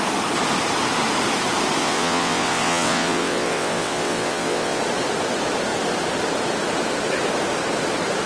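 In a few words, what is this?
waterfall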